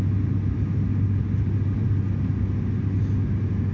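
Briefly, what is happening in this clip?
Steady cabin drone of an ATR 72-600 in flight, heard from a window seat beside the engine: a constant low propeller hum from the turboprop's six-blade propeller over rushing airflow noise.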